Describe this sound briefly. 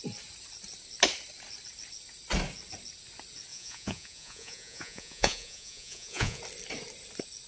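Scattered dull thuds and knocks of oil palm fruit bunches being hooked with a pole and thrown up onto a loaded truck, a few at a time with gaps between. Under them runs a faint, steady, high insect drone.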